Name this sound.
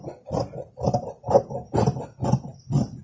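scissors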